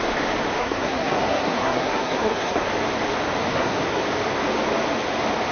remscheid, eschbachtal: wasserwerk, gully - the city, the country & me: remscheid waterworks, gully
the city, the country & me: may 8, 2011